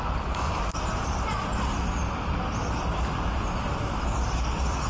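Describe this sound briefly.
Steady outdoor background noise with a low rumble, and faint bird chirps scattered throughout.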